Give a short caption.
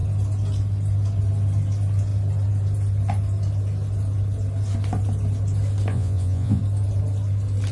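Steady low hum with a few faint, scattered drips of water.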